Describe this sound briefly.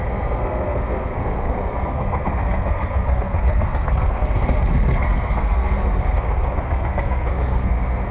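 Freight cars of the Tropicana juice train rolling past at close range.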